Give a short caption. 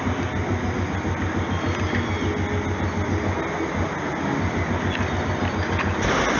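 Hot-air balloon's propane burner: a steady rushing with a fast low flutter.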